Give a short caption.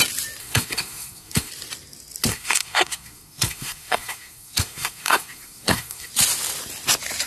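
Bamboo shoots being snapped off and handled.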